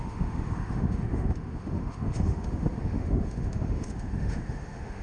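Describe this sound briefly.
Wind buffeting the microphone: an uneven rumble that rises and falls in gusts, with a few faint clicks.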